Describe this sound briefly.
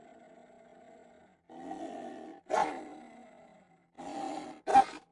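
A series of recorded animal growls and roars standing in for a wolf spider, which makes no such sound.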